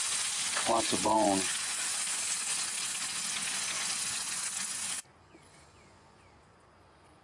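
Bluegill sizzling steadily as it fries in oil in a camp frying pan. The sizzle cuts off suddenly about five seconds in, leaving quiet with a few faint chirps.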